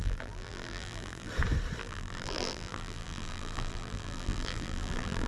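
Wind rushing over the microphone of a mountain bike's mounted camera on a fast dirt downhill, with tyre rumble and a few sharp knocks as the bike rattles over bumps.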